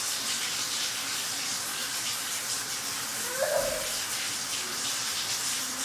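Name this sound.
bathtub faucet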